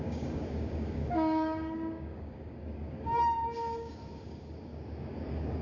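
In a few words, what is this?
train horn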